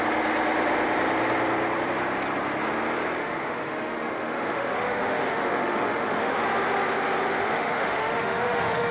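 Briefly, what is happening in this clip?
Heavy tracked vehicle's engine running steadily under load as it drives.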